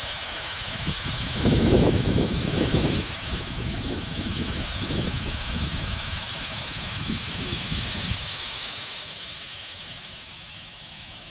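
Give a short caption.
Narrow-gauge steam locomotive hissing loudly with escaping steam.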